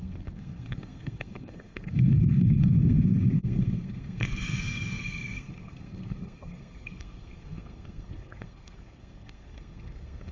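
Underwater scuba breathing: a low bubbling rumble of exhaled air from about one and a half seconds in, then a click and a short buzzing regulator inhale. Faint ticks and clicks run through the rest.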